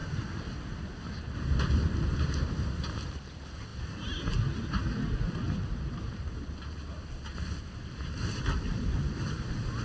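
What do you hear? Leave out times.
Wind buffeting the microphone in gusts, a low rumble that swells and fades, over the steady wash of small waves on a sandy beach.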